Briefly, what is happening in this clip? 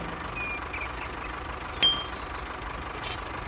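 Vehicle engine running steadily.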